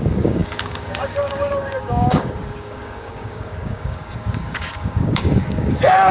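Wind rumbling on the microphone, with faint distant voices and two sharp knocks, about one and a half and four and a half seconds in.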